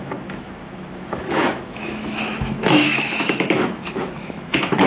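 Plastic parts of a Play-Doh toy playset knocking and clicking as the mould is pressed down and handled by hand, in scattered taps with a loudest cluster near the end.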